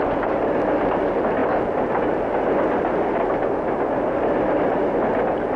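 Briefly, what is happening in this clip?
Passenger train running, heard from inside the car: a steady rumble with a few faint scattered clicks.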